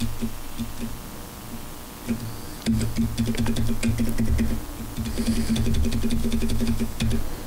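Computer keyboard keys being tapped: a few scattered taps, then a fast run of rapid, faint tapping from about three seconds in until near the end.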